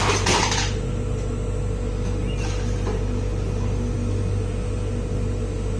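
Hotel ice-and-water dispenser pushed, dispensing for about a second and a half into a paper cup that already holds ice. After that, only a steady machine hum.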